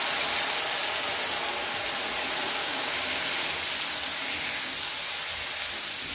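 Hot oil tempering in a pan hissing and sizzling as cold buttermilk and gram-flour batter is poured over it. The steady hiss slowly grows quieter.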